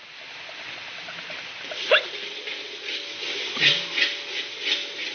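Oil sizzling in a hot wok over a gas burner, a steady hiss that grows louder. A short rising squeal comes about one and a half seconds in, and a few clicks about three and a half seconds in.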